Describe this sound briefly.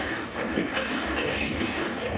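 Hand-milking of a cow: jets of milk squirting in quick succession into a plastic bucket partly filled with milk, with a couple of short pauses.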